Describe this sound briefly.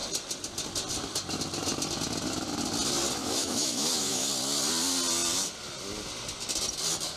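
Motocross sidecar outfit's engine heard on board at race pace, revving up and falling off over and over, with brief dips as the throttle is shut.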